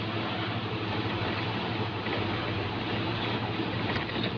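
Truck engine running at a steady pace while driving, heard from inside the cab as a low, even drone.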